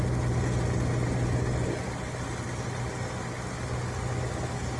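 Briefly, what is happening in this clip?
An engine running steadily throughout, its low hum swelling and easing a little in loudness.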